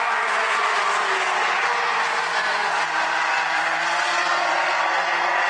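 A pack of four-cylinder mini stock race cars running at speed, several engine notes overlapping and slowly shifting in pitch as the cars go by, a little quieter midway and building again near the end.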